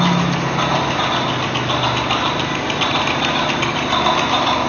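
Battery-powered toy train's motor and wheels running along a plastic track: a steady whirring rattle.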